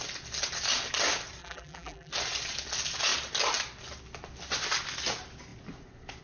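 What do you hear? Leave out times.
Foil trading-card pack wrappers being torn open and crumpled, with cards being handled, in repeated short bursts of crinkling.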